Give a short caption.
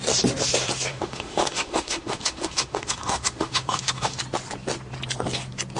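Close-up eating sounds: marrow being sucked out of braised lamb bones, with slurps, chewing and irregular wet smacking clicks. A faint steady low hum lies underneath.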